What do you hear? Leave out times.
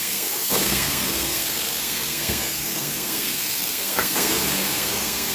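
Carpet-cleaning extraction wand running over carpet: a steady rushing hiss of suction and water spray.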